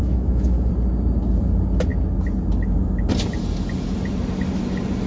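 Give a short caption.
Car engine hum and road rumble heard inside the cabin of a Mitsubishi Xpander while driving.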